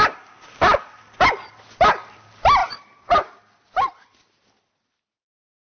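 German shepherd barking: seven sharp barks, evenly spaced at a little under two a second, the last one weaker.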